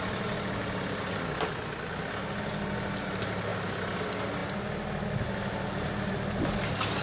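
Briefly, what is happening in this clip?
Kioti NX6010 compact tractor's diesel engine running steadily as the tractor crawls over creek rocks, with a handful of sharp clunks and scrapes. The crunching is the tin shields on the tractor's underside scraping on the rocks.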